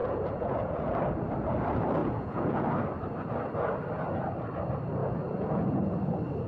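F-15 fighter jet's engines roaring as it climbs away after takeoff: a ragged, crackling jet roar, loudest about two seconds in.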